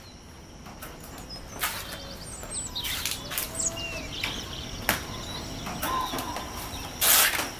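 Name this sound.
rooster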